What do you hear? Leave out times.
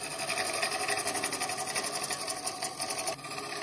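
Gouge cutting a spinning laburnum (golden rain) burl on a wood lathe: a continuous hiss and rasp of the cut over the running lathe, louder and softer as the tool is pushed into the wood and eased off.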